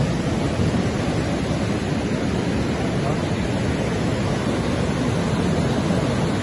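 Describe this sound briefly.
Steady rushing of a river in flood, the water risen high and running fast.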